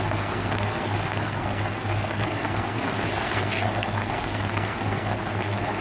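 Tomato and chilli sambal sauce simmering in a frying pan, bubbling softly and steadily over a constant low hum, with a short click just after the start.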